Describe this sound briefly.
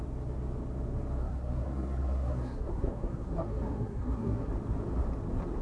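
Driving noise from the vehicle being driven.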